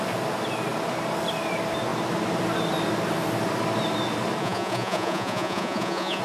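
A 40-foot sport fishing boat's engine idling as it moves slowly through the water: a steady hum with a held tone. Faint bird chirps sound above it now and then.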